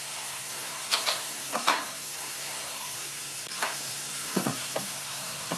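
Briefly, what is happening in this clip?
Steady workshop hiss with a low hum underneath, broken by scattered light taps and knocks of wood being handled as glue is run along a pine frame and a board is set into it.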